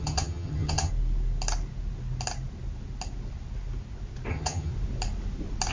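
Computer mouse buttons clicking, about eight or nine separate clicks at uneven intervals, roughly one a second or a little faster.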